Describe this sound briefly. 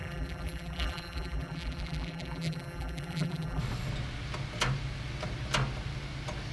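Engine lathe running with its chuck spinning, a steady low drone.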